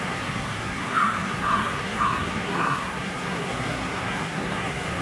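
A crow cawing four times in quick succession, about half a second apart, starting about a second in, over steady outdoor background noise.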